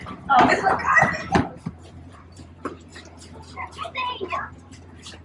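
A child's voice speaks quietly, louder about half a second in and fainter near the end, with scattered light taps between.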